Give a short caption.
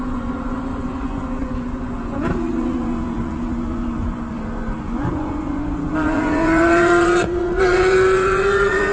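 Engine sound of a Porsche 911 GT3 RS with IPE exhaust and the supercharged Lamborghini Huracan it is filmed from, heard from inside the Huracan's cabin.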